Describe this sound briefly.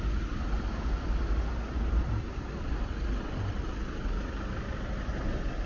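Wind buffeting the microphone in an uneven low rumble, over a steady wash of road traffic.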